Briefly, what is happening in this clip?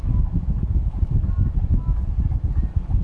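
Heavy, uneven low rumble of a bus driving along, as heard by a passenger on board.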